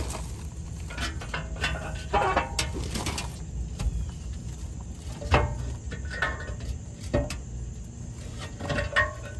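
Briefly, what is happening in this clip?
Pry bars working at the old dishpan on a Land Pride RCF2072 rotary cutter: irregular clusters of metal clanks, knocks and scrapes with pauses between.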